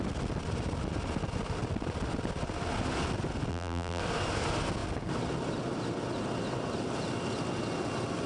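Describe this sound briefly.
Helicopter heard from inside its cabin.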